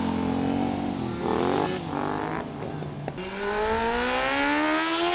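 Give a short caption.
Loud car engines and exhausts accelerating past.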